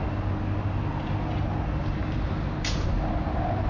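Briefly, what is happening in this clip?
Tram running along a street stop over a steady low hum of city traffic.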